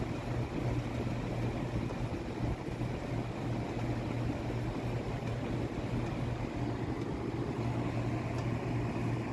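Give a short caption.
1984 Day & Night 541D heat pump outdoor unit running in heat mode: a steady low electrical hum under the rush of the condenser fan's air.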